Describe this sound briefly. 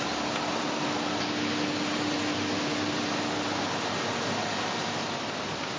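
A Stemas single-sided edge sanding line running, with its sanding heads and dust extraction making a steady, loud hiss. Faint tones come and go over the hiss.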